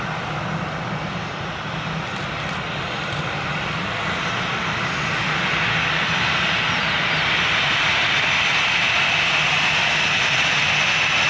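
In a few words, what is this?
jet engine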